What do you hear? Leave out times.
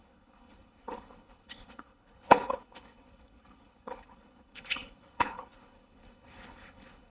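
Tennis rally.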